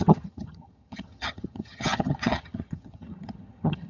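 Irregular clicks, knocks and rustling, with a short rustle near the middle, picked up by an open microphone on a video call.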